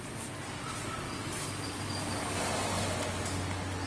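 Steady road traffic noise with a low, even engine hum.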